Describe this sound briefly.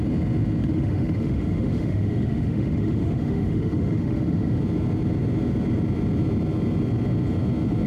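Cabin noise inside a Boeing 737-800 in flight: its CFM56-7B turbofan engines running steadily, heard through the cabin wall as a loud, even drone with a few steady tones over it.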